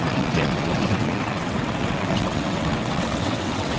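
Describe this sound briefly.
Steady rush of muddy floodwater and heavy rain.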